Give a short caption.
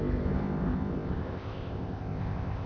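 Street traffic: a steady low rumble of motor vehicles.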